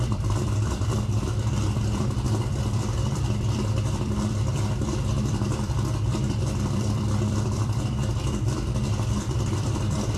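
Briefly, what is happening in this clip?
Chevrolet Monte Carlo's engine fitted with BlackWidow Venom 300 mufflers, being started for the first time.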